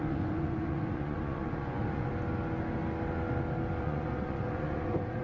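JR 117 series electric train at speed, heard inside the car: the steady whine of its traction motors and gearing, holding one pitch, over the rumble of wheels on rail. A short click sounds about four and a half seconds in.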